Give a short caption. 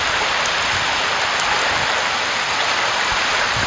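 Small wind-driven waves lapping over shallow flats, a steady wash of water, with wind and a few faint low buffets on the microphone now and then.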